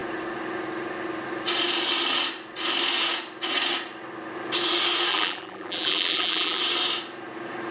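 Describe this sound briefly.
Spindle gouge cutting apple wood spinning on a wood lathe.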